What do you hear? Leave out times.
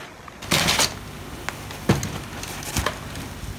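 Handling sounds as a pair of Air Jordan Legacy 312 Low sneakers is moved about in a cardboard shoebox lined with tissue paper.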